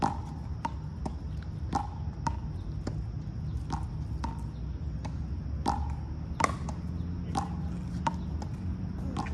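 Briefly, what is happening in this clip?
A squirrel gnawing and cracking peanut shells.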